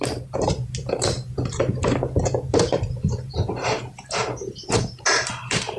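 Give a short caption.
Slime being squeezed, pressed and poked by hand in a plastic tub, giving irregular squishy clicks and pops.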